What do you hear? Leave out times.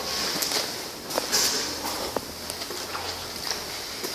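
Footsteps on a concrete floor with scattered light ticks, over a faint steady room hum.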